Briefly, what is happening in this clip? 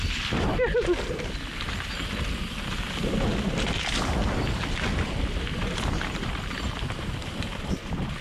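Mountain bike rolling fast down a dry dirt trail: tyre rumble and rattle over bumps, with wind buffeting the microphone and scattered knocks.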